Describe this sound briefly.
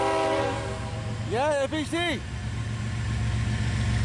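Norfolk Southern freight locomotive's multi-chime air horn sounding the grade-crossing signal, long, long, short, long, as the train approaches. The low, steady rumble of its diesel engines runs underneath.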